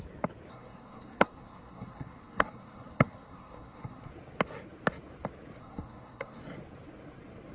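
About ten sharp knocks and clicks at irregular spacing, over a faint steady hiss.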